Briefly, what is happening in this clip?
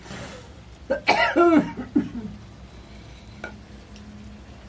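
A person coughing and clearing the throat.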